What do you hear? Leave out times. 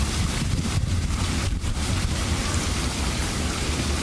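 Wind buffeting the microphone: a steady low rumble with hiss, over a faint steady hum.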